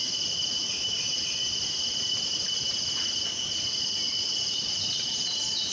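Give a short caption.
A steady insect chorus: several continuous high-pitched buzzing tones layered at different pitches, with short faint chirps scattered over it.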